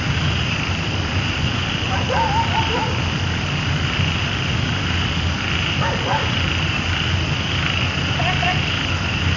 MaoPuKeng Wetland Park, Puli Township - Frogs chirping
Frogs chirping, Insects sounds, Wetland, Dogs barking
Zoom H2n MS+ XY